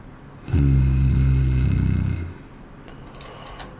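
A man's low, drawn-out, buzzy "hmm" lasting about a second and a half, a hesitation sound while he thinks.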